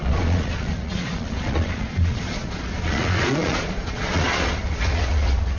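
Handling noise from unpacking: a couple of light knocks about one and a half seconds in, then two louder rustling swishes in the middle as packaging and statue parts are moved and set down.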